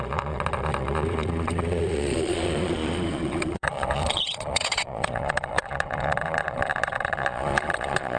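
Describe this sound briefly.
Wind and tyre noise from a touring bicycle rolling along a paved highway, with the handlebar-mounted camera rattling faintly.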